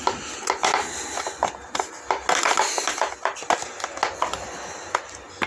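Hard plastic clicking and tapping from an LG washer's detergent dispenser drawer being handled, as the bleach cup is lifted against the retaining tabs at its back. The clicks come irregularly, bunched around the first second and again from about two and a half to four seconds in.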